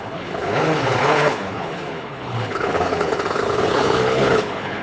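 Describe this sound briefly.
A steady background engine drone.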